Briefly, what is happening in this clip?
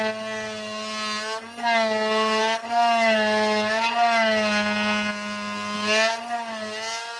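Oscillating multi-tool running and cutting into wood.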